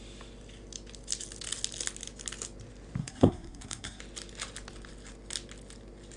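Plastic wrapper of an Umaibo snack stick crinkling and tearing open, with one sharp thump about halfway through.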